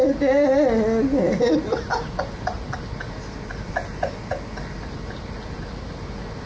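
A woman singing a Karelian lament (itkuvirsi): a long wavering note ends a sung line and breaks into a run of short sobbing catches that fade out by about four and a half seconds in. Steady hiss from the old recording remains after that.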